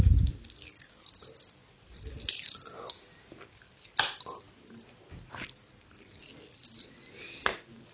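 Close-up chewing and crunching of candy right at the microphone, with scattered short crunches and mouth clicks. A low thump in the first half-second is the loudest sound.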